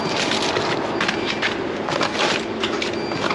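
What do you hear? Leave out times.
Plastic food packaging and cardboard crinkling, crackling and clicking as hands rummage through packaged groceries inside a plastic wheelie bin, a continuous run of small crackles and knocks.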